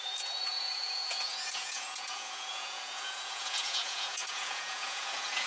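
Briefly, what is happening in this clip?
Metro train running along the track, heard from the driver's cab, with many sharp clicks and squeals over a steady running noise.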